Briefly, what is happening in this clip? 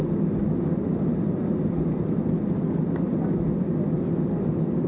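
Cabin noise of an Airbus A320 taxiing, heard from a window seat over the wing: a steady drone from its CFM56 engines at taxi idle and the rolling of the aircraft, with a low hum running through it.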